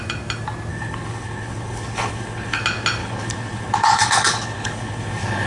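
Kitchen utensils and crockery clinking in scattered short strikes, the loudest cluster of ringing metal-on-plate clinks about three and a half seconds in, over a steady low hum.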